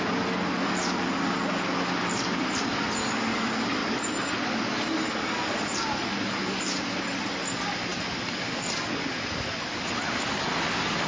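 Steady outdoor background rush with a low hum beneath it, and short high bird chirps every second or so, several of them quick downward slides.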